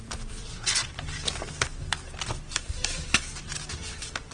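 Paper sticker-book pages and sticker sheets being handled: rustling with scattered small ticks and taps.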